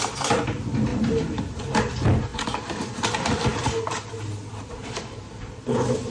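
A paper packet rustling and crinkling as it is handled, with irregular clicks and knocks, over a steady low hum.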